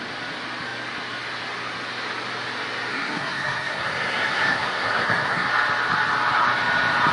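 A steady mechanical whir with a faint low hum, growing louder over the last few seconds.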